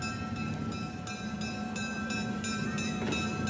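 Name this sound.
locomotive bell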